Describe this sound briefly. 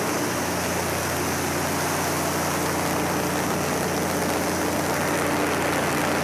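Cummins 350 kW standby diesel generator set running at a steady governed speed, loud and unchanging. Its engine is an NTTA855 turbocharged inline-six diesel.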